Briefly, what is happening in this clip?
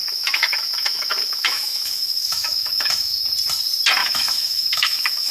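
Steady high insect chorus, one unbroken drone.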